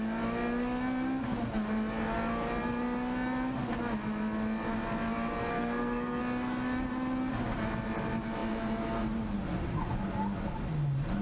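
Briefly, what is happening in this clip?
Peugeot 306 Group A rally car's four-cylinder engine, heard from inside the cockpit, revving hard through several gear changes.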